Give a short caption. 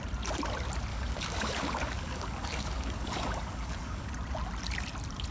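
Shallow river water running over a gravel bed.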